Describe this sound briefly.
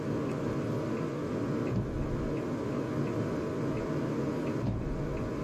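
Steady low rumble and hum inside a car's cabin, the car idling in traffic, with a few dull, muffled thumps of fireworks bursting outside.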